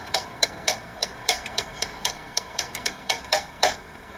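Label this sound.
pliers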